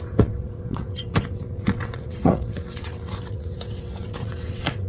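Tarot cards being cut into piles and gathered on a cloth-covered table: scattered soft taps and clicks, with a louder knock about two and a half seconds in, and bracelets jangling on the wrists.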